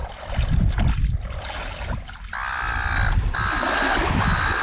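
A bird cawing: four drawn-out harsh calls starting about halfway through, over a low steady rumble.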